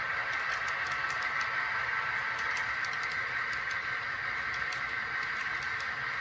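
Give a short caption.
Model freight cars rolling past on the layout's track: a steady whir of small metal wheels on the rails, with a scatter of light clicks as the wheels run over rail joints.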